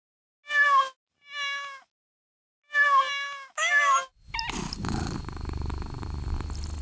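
A domestic cat meowing, about five short meows in the first four seconds, one of them quieter. A steady low rumble follows for the last three seconds.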